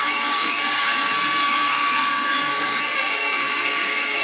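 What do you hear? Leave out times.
Hand-held hair dryer running steadily to speed the drying of acrylic paint and spray glue, a constant whine over the rush of air.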